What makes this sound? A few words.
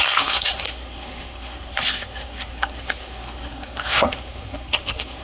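foil wrapper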